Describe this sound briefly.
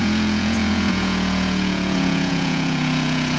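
406 cubic-inch V8 of a mud truck running flat out through a mud pit with a loud hiss, its note sagging slightly.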